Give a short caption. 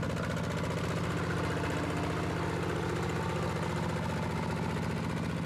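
Two-wheel walking tractor's single-cylinder diesel engine running steadily under load as it pulls cage wheels and a plow through wet paddy soil.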